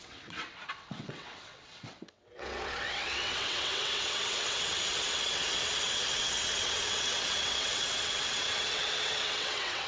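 Miter saw starting up about two and a half seconds in, its motor whine rising to a steady pitch as the blade crosscuts a wooden board to length, then starting to wind down near the end. A few faint knocks of the board being handled come before it.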